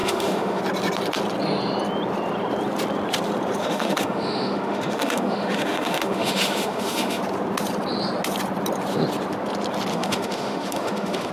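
Outdoor ambience: a steady background hiss with a faint low hum, broken by about a dozen short, sharp clicks and snaps scattered at irregular times, and a few faint high chirps.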